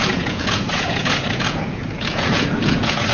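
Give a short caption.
Many still-camera shutters clicking in quick, overlapping runs.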